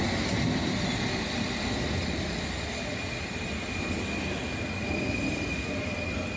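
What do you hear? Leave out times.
London Underground S Stock train pulling out of the platform, its traction motors whining upward in pitch as it gathers speed over the rumble of its wheels.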